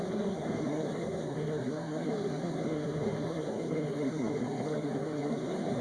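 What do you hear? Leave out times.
Cessna 206's six-cylinder piston engine and propeller droning at steady power, heard inside the cabin. The pitch and level hold constant throughout.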